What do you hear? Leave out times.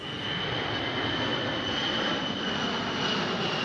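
Aircraft engines running overhead: a steady noise that starts a moment in.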